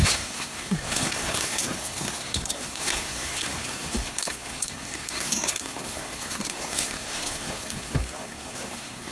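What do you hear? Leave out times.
People pushing on foot through dense undergrowth: leaves and branches rustling and brushing against clothing, with frequent sharp snaps and crackles of twigs.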